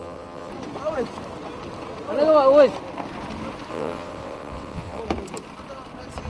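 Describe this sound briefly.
Short spoken calls from men.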